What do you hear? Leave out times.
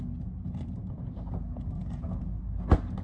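Close handling noise as someone climbs up to reach a high shelf: scattered knocks and creaks and fabric rubbing near the microphone.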